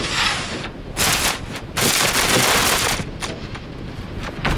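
Crackling, rustling handling noise from a phone being moved about close to its microphone, possibly with fur brushing against it. It comes in uneven bursts, the longest and loudest about two to three seconds in.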